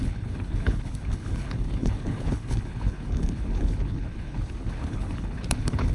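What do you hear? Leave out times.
Riding noise from a mountain bike: a steady low rumble of wind and tyres on the microphone, with scattered clicks and rattles.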